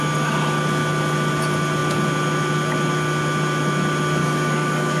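Electric forge air blower running with a steady, even hum.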